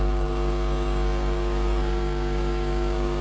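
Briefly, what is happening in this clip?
Steady electrical mains hum with a stack of overtones, an unchanging buzz that holds at a low level throughout.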